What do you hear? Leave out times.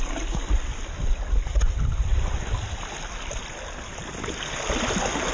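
Sea water lapping and splashing close around the camera as a swimmer moves through the shallows among rocks, with the odd low bump or knock against the camera.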